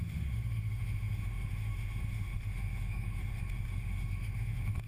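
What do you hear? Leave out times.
2009 Kawasaki Ninja 650R's parallel-twin engine running steadily as the bike rides along, heard close up from the fuel tank.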